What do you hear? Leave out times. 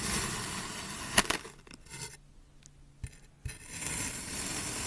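A knife blade slicing through moulded kinetic sand: a grainy scraping hiss in several strokes with short pauses between them. Sharp clicks come as the blade meets the surface beneath.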